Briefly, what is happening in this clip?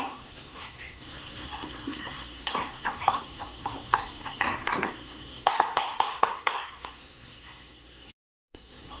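Wooden spatula scraping and knocking against a nonstick frying pan as scrambled egg is stirred through melting butter, over a steady sizzle.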